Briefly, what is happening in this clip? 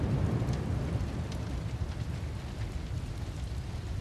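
Open fire burning.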